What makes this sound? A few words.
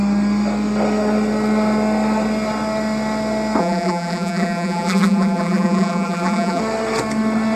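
juicer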